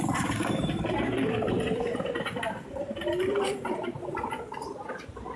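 A person's voice, low and rough, without clear words, with a few rising and falling pitch glides.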